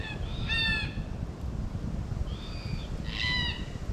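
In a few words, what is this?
bird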